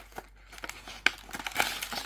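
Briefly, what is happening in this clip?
Cardboard box and a clear plastic sleeve rustling and crinkling as a child-safe knife is slid out of its packaging, with scattered small clicks.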